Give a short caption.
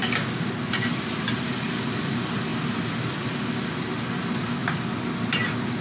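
Metal ladle stirring and scraping bottle gourd pieces around a wok.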